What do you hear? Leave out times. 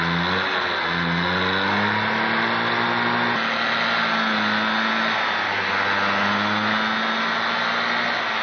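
A Piaggio Ciao moped's small two-stroke engine runs with its newly fitted Boxy/Rapido variator.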